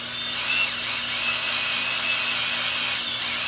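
Cordless drill spinning a coring and stripping tool on the end of .750 P3 foam-filled hardline coax, cutting away the foam dielectric. The motor whine and cutting noise grow louder about half a second in, then hold steady.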